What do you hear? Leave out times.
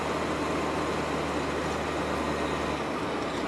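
Steady engine and tyre noise of a GAZelle van cruising on a highway, heard from inside the cab.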